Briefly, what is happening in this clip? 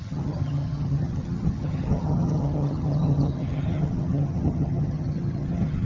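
Thunder rumbling overhead.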